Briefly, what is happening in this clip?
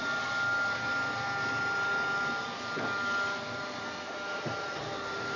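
A steady machine-like hum, several held tones over a hiss.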